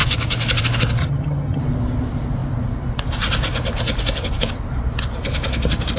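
A poker chip's edge scraping the coating off a lottery scratch-off ticket in quick, rapid strokes. There are two spells of scratching with a pause of about two seconds between them.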